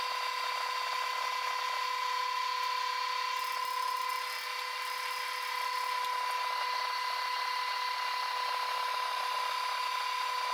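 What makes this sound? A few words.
welding arc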